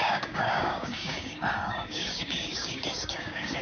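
A person whispering, breathy and without voice.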